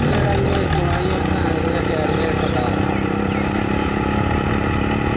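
Belarus tractor's diesel engine running at a steady speed while it works a front loader.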